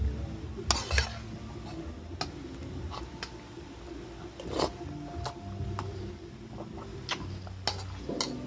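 A metal spoon clicking lightly against a ceramic soup bowl, about a dozen scattered clicks, with quiet eating and sipping sounds.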